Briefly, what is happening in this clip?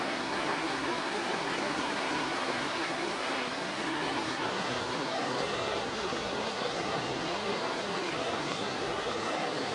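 Steady rushing noise of running water.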